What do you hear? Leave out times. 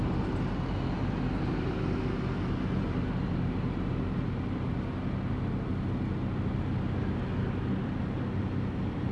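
Engine and road noise from inside a moving vehicle's cab.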